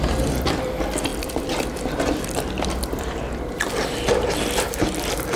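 Close-up eating sounds of chicken wings being chewed: wet mouth noises with small, irregular clicks and smacks.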